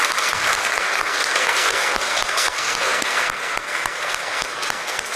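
Church congregation applauding, with one person's sharper, louder claps standing out close by; the applause dies down near the end.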